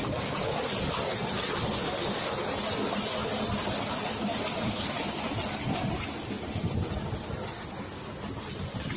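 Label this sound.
rushing water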